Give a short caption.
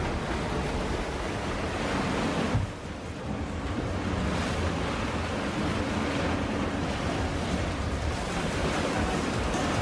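Strong wind buffeting the microphone over waves rushing and breaking against a sailing catamaran in rough, lumpy seas.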